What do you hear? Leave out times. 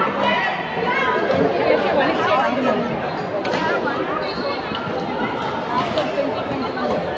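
Indistinct chatter of many voices at once, echoing in a large sports hall, with a few short sharp taps among it.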